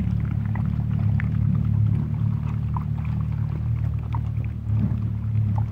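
Several dogs eating from the ground, heard as faint scattered chewing and crunching clicks over a steady low rumble.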